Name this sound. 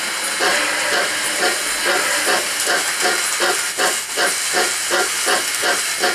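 sound box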